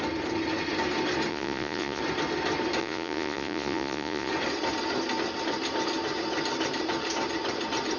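Drill press running steadily while a twist bit bores a bolt hole through a steel angle bracket: an even motor hum with the cutting noise of the bit in the steel.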